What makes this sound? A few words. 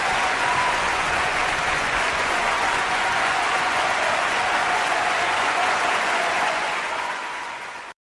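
applause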